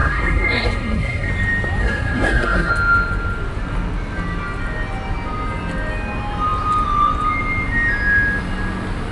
Linsen N. Rd., Taipei City - walking on the road
walking on the road, Through a variety of different shops, Walking towards the south direction
Please turn up the volume a little
Binaural recordings, Sony PCM D100 + Soundman OKM II